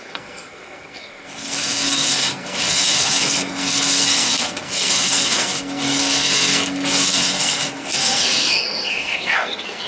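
A steel part from a vintage hand plane being rubbed back and forth on sandpaper glued to a wooden block: about seven rasping strokes, each under a second. Near the end come a few short, falling chirps.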